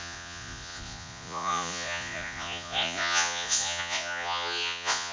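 Street fight caught on a phone from a distance: several people's voices, with three sharp smacks, blows in a beating, in the middle of the stretch.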